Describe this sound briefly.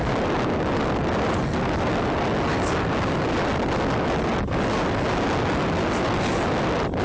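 Loud, steady wind rushing over the microphone of a hand-held camera while cycling.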